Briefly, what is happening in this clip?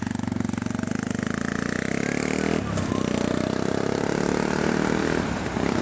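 Yamaha MT-03 motorcycle with a Takkoni end silencer, its dB-eater insert fitted, running past on the road.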